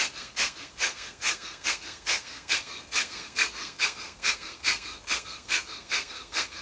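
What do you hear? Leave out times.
Breath of fire.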